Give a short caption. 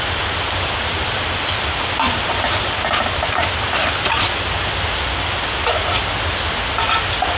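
Small woodland stream running with a steady rushing hiss.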